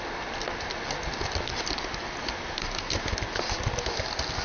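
Typing on a computer keyboard: a run of irregular keystroke clicks that starts about a second in and grows thicker.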